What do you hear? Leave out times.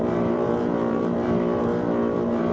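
Split air conditioner outdoor unit's compressor running with a loud, steady hum and a regular pulsing throb. It runs on a new capacitor but is noisy, which the technician takes as a sign of a failing compressor that needs replacing.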